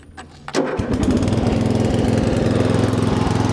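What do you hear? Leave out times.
A Murray 40702X92C lawn tractor's 12.5 hp engine restarting.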